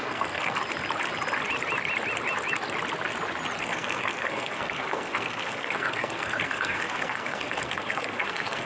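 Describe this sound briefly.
Mountain stream flowing steadily: a continuous rush of splashing, trickling water.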